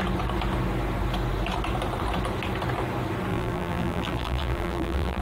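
Typing on a computer keyboard: light key clicks in a few short runs.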